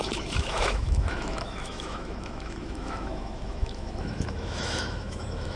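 A released pickerel drops from the hand and splashes into the water just after the start, a brief sharp splash. After that only faint water sounds and a few small clicks.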